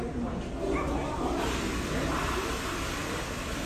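Indistinct voices, too faint to make out, over a steady background hum and hiss.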